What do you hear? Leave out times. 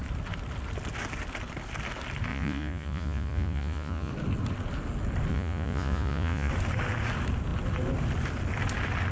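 Wind buffeting the microphone of a mountain bike descending a gravel trail at speed, over the steady hiss of tyres rolling on loose gravel, with scattered clicks and rattles from stones and the bike.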